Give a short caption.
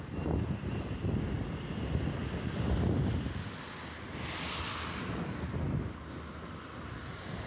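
Diesel locomotive running under load as it hauls a Talgo passenger train past, a steady engine drone with the rumble of the coaches on the rails.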